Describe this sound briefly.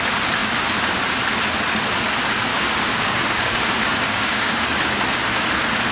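Fountain water splashing steadily, spilling from an upper basin and from small arcing jets into the pool below.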